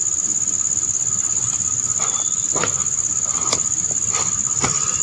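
Steady high-pitched insect chorus, a cricket-like trill with a rapid even pulse, with a few faint ticks about three and four seconds in.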